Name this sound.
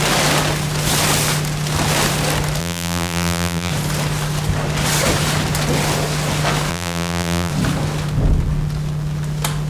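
rustling sheeting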